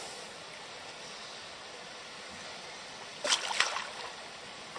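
Water splashing as a big catfish moves at the surface on the line: a few short splashes about three and a half seconds in, over a low steady hiss.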